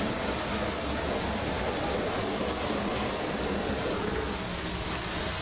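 Handheld butane gas torch burning with a steady roar as it sears chopped beef and mushrooms on a flat-top griddle, over the meat's sizzle.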